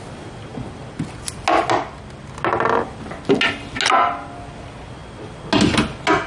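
Metal hand tools and bolts clinking and clattering: a series of sharp clinks in small clusters, each ringing briefly, from about one to six seconds in.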